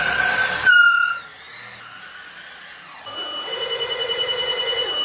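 Cordless drill spinning a threaded steel rod through a foam manikin head into the body. It runs loud and fast and stops about half a second in. About two and a half seconds in it runs again, quieter and steady, with a rapid pulsing.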